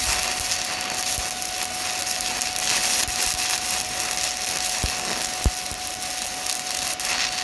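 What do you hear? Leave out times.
Stick-welding arc with a 7018 electrode, crackling and sizzling steadily over a faint steady whine.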